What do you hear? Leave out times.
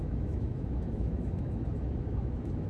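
Steady low rumble of engine and airflow noise inside the cabin of an Airbus A321neo airliner.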